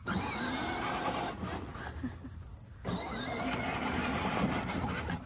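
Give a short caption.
Electric drive motors and gearbox of a children's battery-powered ride-on toy Jeep whirring as it drives over grass. It runs in two spells.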